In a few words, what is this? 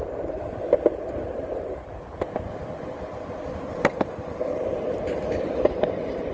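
rolling noise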